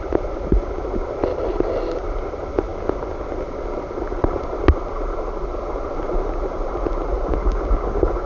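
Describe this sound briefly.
Aquarium aeration: a steady muffled bubbling of air streaming up through the tank water, full of small pops, with a low rumble beneath and a few sharper clicks.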